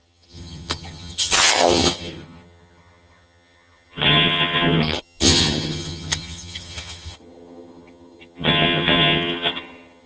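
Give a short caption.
Shotgun fired repeatedly at flying ducks.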